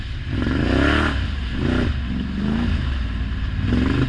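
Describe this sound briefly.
ATV engine revved hard in a dozen or so quick surges, one after another.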